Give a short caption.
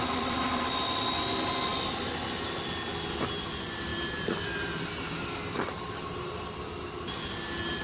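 A high-pitched motor whining steadily, its pitch rising and falling several times.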